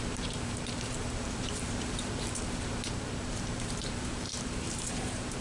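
Scattered light clicks and taps of small metal clutch parts being handled and fitted, about eight in all, over a steady low background hum.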